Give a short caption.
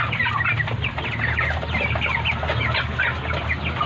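A flock of 45-day-old broiler chickens calling: many short, overlapping peeps that fall in pitch, over a low steady hum.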